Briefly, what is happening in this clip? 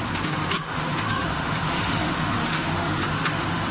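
Metal clinks and clicks from a socket on an extension bar as bracket bolts are undone under a car, scattered irregularly over a steady low hum.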